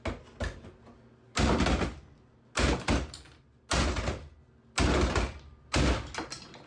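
Hammer striking a boombox being smashed apart: two light taps, then five heavy blows about a second apart, each followed by a short rattle of loose parts, and one more sharp hit near the end.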